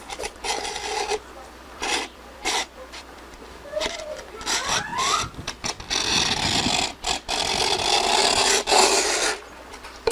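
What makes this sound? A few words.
scraping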